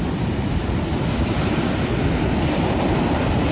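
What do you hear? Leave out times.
Ocean surf breaking and churning in a loud, steady rush, with wind rumbling on the microphone.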